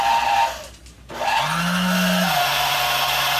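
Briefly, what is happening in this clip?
Vintage Sunbeam Mixmaster portable mixer's electric motor and beaters running, after a few light clicks of handling.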